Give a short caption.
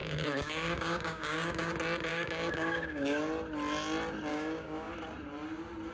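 Car engine revving up and down over and over, with tyres skidding and squealing, as in a sideshow spin.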